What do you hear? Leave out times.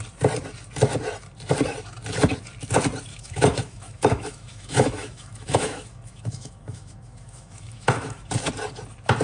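Chef's knife chopping black wood ear mushrooms on a bamboo cutting board.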